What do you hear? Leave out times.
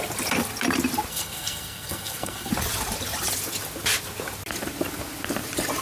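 Water splashing and trickling.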